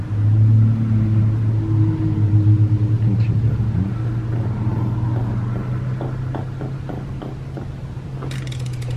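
Steady low hum, with scattered soft clicks and a short rapid crackle near the end.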